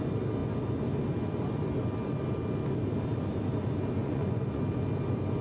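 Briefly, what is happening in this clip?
Cabin drone of an ATR 72-500's Pratt & Whitney PW127 turboprops and six-blade propellers in flight after takeoff: a loud, steady drone with a deep propeller hum and a faint high whine over it.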